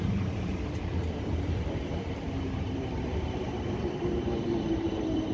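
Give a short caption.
A South Western Railway Class 455 electric multiple unit running in alongside the platform.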